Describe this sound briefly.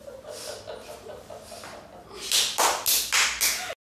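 Hands clapping.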